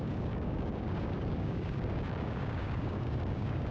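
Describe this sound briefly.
Motorcycle engine accelerating.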